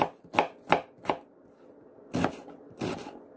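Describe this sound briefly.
Kitchen knife chopping an onion on a plastic cutting board: a few faint cuts.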